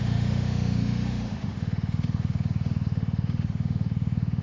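Motorcycle engine idling close by with a steady low throb; about a second and a half in the note drops and settles into an even, pulsing idle.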